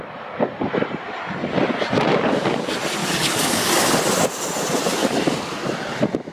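Twin-engine jet airliner on landing approach passing low overhead: its jet engine noise swells to its loudest and brightest as the plane crosses directly above, then falls away near the end. Gusts of wind buffet the microphone throughout.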